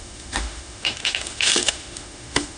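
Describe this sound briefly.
Close-up handling sounds: a string of sharp clicks and taps from fingernails and rubber charms against a clear plastic compartment case.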